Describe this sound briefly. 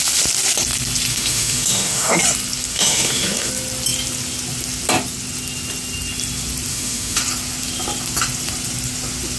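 Diced potato and carrot frying in refined oil in a steel kadai: a faint, steady sizzle, with a metal spatula scraping and clicking against the pan now and then.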